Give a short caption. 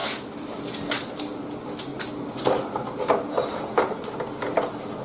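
Plastic front mudguard of a Honda Africa Twin being handled and offered up to the front fork: scattered light clicks and knocks of plastic against the fork.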